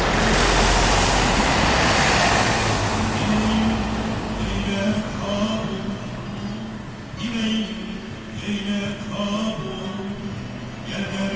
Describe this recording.
A car repair shop with open doors. And traffic passing by. Recorded using a Senheiser ME66, Edirol R-44 and Rycote suspension & windshield kit.